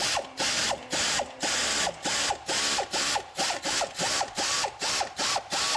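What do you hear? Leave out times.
Pneumatic air ratchet driving a thread-cutting tap into the blown-out spark plug hole of a Ford 5.4 Triton aluminum cylinder head, re-threading it for a repair insert.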